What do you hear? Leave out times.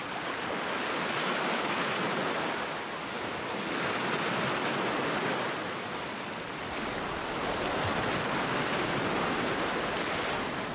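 Sea waves breaking and washing up the shore.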